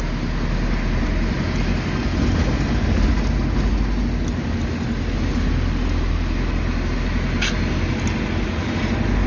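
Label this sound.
car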